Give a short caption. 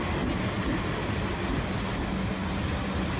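South West Trains passenger multiple unit running past along the platform.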